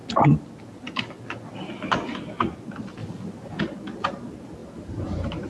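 Computer keyboard keys pressed slowly, one at a time, as faint irregular clicks a second or so apart. There is a louder, duller knock about half a second in.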